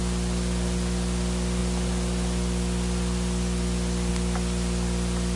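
Steady electrical mains hum with hiss from a sound system, its microphone lying unused, with a few faint clicks.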